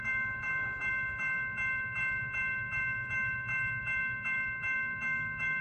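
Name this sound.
crossing bell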